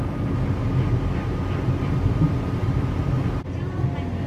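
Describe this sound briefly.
Inside a rubber-tyred Nippori-Toneri Liner automated guideway car as it runs.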